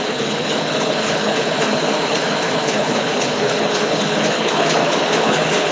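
South Bend lathe running under a VFD, spindle and belt drive whirring steadily, with a faint high whine and a regular light ticking. The sound grows gradually a little louder as the motor speed is turned up on the speed control.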